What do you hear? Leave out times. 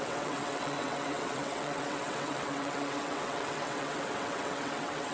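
Twin T56 turboprop engines of an E-2 Hawkeye running with propellers turning: a loud, steady drone with several held tones over a continuous rushing hiss.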